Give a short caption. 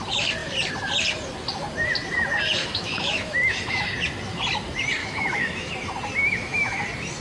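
Several wild birds calling in the tree canopy.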